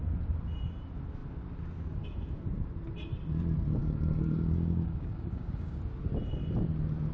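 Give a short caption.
Road traffic heard from a moving bike: a steady low rumble of car engines.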